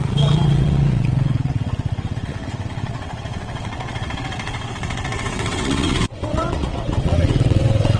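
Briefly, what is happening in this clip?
Backhoe loader's diesel engine running steadily with a low hum while its front bucket pushes gravel into potholes.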